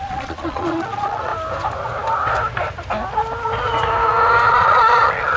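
Chickens clucking and calling, several at once, building to a longer, louder run of overlapping calls from about three seconds in that breaks off near the end.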